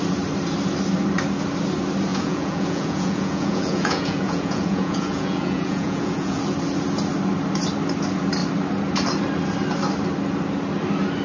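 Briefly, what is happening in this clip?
Steady roar of commercial gas wok burners and the kitchen's extraction hood, with a low hum. Now and then a steel ladle or spatula clinks and scrapes against a wok.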